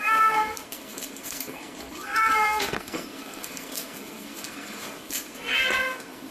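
Russian Blue kittens meowing: four short, high-pitched meows spread through, the last one near the end the loudest, with a few faint clicks between them.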